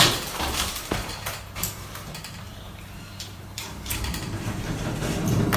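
Passenger lift: a few sharp clicks and knocks in the steel car, then about four seconds in a low mechanical hum from the lift machinery starts up and grows louder.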